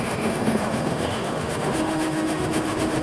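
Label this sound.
brush scrubbing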